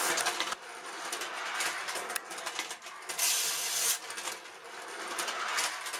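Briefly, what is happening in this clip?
Clockwork spring motors of Technofix tin wind-up buses whirring as they run along the toy's tin track.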